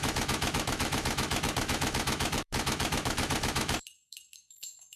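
Rapid automatic gunfire, about seven shots a second, in a long burst. It breaks off for an instant about two and a half seconds in, resumes, and stops about four seconds in. A few faint metallic pings and clinks follow.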